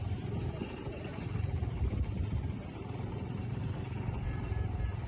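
Wind buffeting the phone's microphone outdoors, a steady low rumble that cuts off suddenly near the end.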